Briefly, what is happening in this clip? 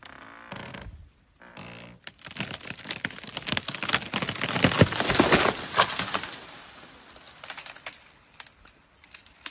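A tree's trunk creaking and groaning under an elephant's push.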